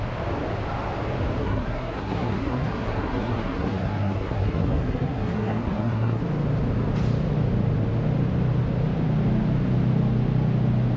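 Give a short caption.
Steady noise of heavy rain mixed with a low vehicle engine hum.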